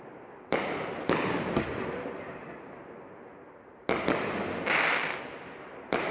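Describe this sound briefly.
A 500 g, 16-shot consumer firework cake (Treasure Digger Double Breaks) firing its shots one after another.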